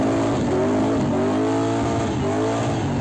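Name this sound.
drift car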